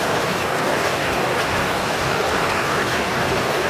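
Steady trickling, running water, an even rush without breaks.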